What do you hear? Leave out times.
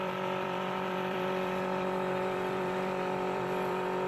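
Minivan engine held at high revs during a burnout, its tyres spinning on the pavement.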